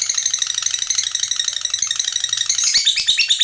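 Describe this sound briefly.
A lovebird ngekek: a long, unbroken, very fast high-pitched chattering trill, the long-running chatter that lovebird keepers prize.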